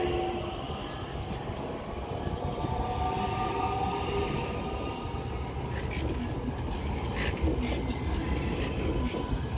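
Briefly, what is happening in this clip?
A DB Class 442 Talent 2 electric multiple unit running slowly past at close range: a steady low rumble of wheels and running gear.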